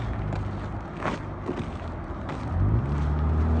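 Road traffic rumbling by, with one vehicle's engine note rising in pitch near the end as it speeds up. There is a single faint click a little over a second in.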